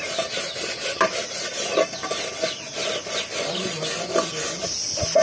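Dry millet plants rustling and rasping as they are handled and picked, with scattered crackles and two sharp snaps, the louder one near the end. A steady high insect buzz sets in during the last second or so.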